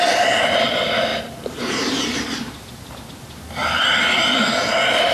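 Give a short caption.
A man breathing audibly and hard, his breath paced to repeated chest-and-leg lifts lying on his belly.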